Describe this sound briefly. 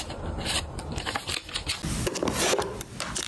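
Close-up packing sounds: plastic card sleeves and packaging being handled on a desk, with crinkling, scraping and small taps.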